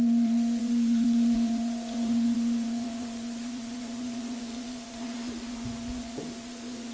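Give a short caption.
A large Buddhist bowl bell rings on after a strike: one steady low hum with fainter overtones that pulses slowly as it fades.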